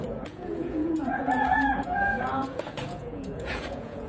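A rooster crowing once, starting about a second in and lasting about a second and a half, the loudest sound here. Underneath, a metal ladle scrapes and clacks against a large aluminium pot as rice is stirred.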